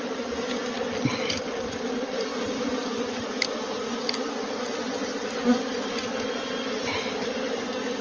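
A colony of wild honeybees buzzing steadily around their comb, which is being cut out of a rock crevice. A few light clicks and knocks of the knife against comb and rock sound over the buzz, the most noticeable about one, three and five seconds in.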